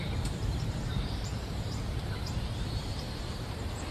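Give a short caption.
Steady low outdoor background rumble with small birds chirping faintly over it.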